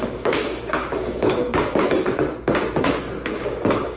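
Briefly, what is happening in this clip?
Hockey stick blade clacking against a stickhandling ball on plastic dryland tiles.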